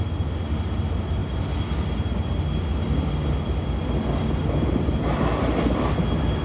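Passenger train rolling past close by: a steady rumble of wheels on rails, with a brighter rushing hiss joining about four and a half seconds in.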